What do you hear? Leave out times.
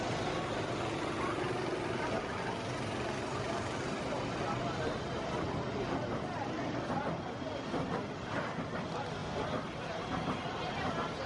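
Steady, loud outdoor amusement-park background noise with indistinct voices.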